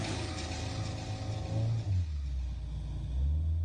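Motorboat engine running under load with a deep, steady drone that steps up in pitch about two seconds in and again near the end as the throttle is opened. Rushing water and wind hiss fade in the first half.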